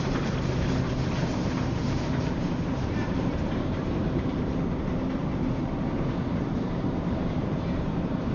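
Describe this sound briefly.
Supermarket ambience.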